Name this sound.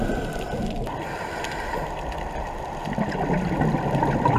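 scuba bubbles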